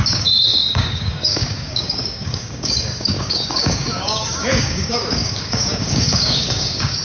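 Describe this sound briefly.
Indoor basketball game: a ball being dribbled and bounced on a gym floor among running footsteps, with indistinct voices of players and onlookers. Short high squeaks come through a few times.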